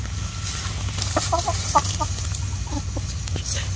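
Backyard hens giving a string of short, soft clucks close by, most of them between about one and three and a half seconds in. A low steady hum runs underneath.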